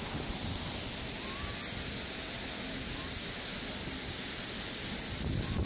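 Steady rush of a waterfall pouring onto rocks, with a couple of short low thumps near the end.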